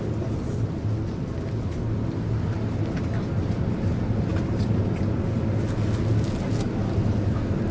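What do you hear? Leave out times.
Supermarket background noise: a steady low rumble with scattered faint clicks and rattles.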